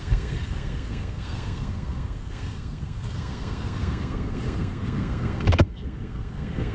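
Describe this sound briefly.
Motorcycle pulling away and riding along at road speed, its engine running under heavy wind rush on the microphone.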